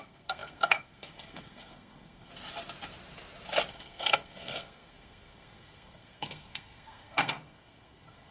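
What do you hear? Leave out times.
Small glazed terracotta pieces clinking and knocking against a microwave kiln and a board as they are handled with an oven mitt.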